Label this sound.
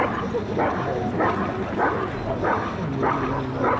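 dog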